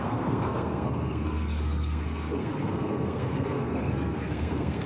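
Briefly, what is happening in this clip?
Heavy truck's diesel engine pulling a lowboy trailer loaded with an excavator up onto a ferry's steel loading ramp, with a steady rumble of the trailer rolling over the steel.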